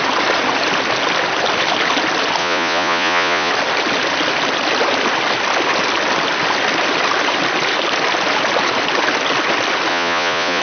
Unnamed Road, Oestrich-Winkel, Deutschland - Äpfelbach - Taunus
Plätschern des Äpfelbach im Taunus - Hinterwald
Oestrich-Winkel, Germany, 20 January 2019, 13:20